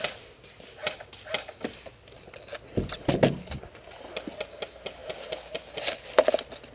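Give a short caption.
Airsoft guns firing in several short bursts of sharp, rapid clicks, with single shots and ticks in between.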